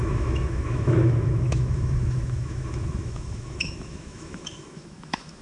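A loud low rumble sets in suddenly and slowly fades over several seconds. A tennis ball is struck by a racket about one and a half seconds in, and a sharper hit comes near the end.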